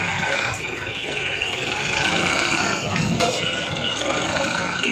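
Diesel engine of a Mitsubishi Canter dump truck running steadily as the truck drives along a dirt track.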